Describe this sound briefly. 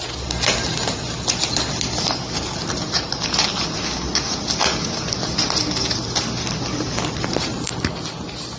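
Corgi puppy chewing a ball of crumpled paper: irregular crinkling and crackling of the paper with scattered small clicks, a few sharper ones standing out.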